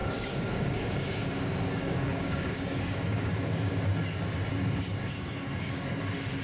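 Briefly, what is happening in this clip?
Freight train headed by two Pacific National 81 class diesel-electric locomotives approaching and passing.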